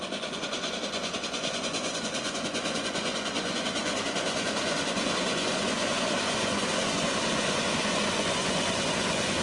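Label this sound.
steam locomotive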